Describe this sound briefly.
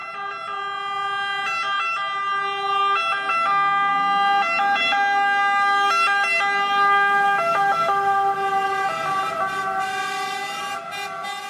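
Italian fire engine's siren sounding, a steady pitched tone with a rich, buzzy edge, growing louder as the truck approaches and fading as it passes.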